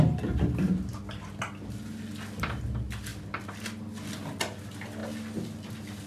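Bathtub handling noises while a small dog is washed: a thump just after the start, then scattered light knocks and clicks from bottles and the tub, over a faint steady hum.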